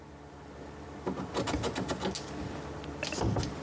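A run of light clicks and taps, then one louder knock near the end: hands and a marker handling a cabinet door hinge against the wooden cabinet frame.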